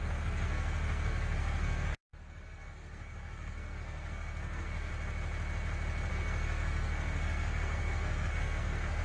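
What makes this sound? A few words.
engine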